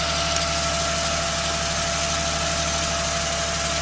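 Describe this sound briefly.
Rock buggy's engine idling steadily.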